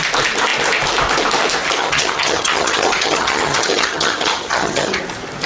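Audience applauding: many hands clapping densely, thinning out near the end.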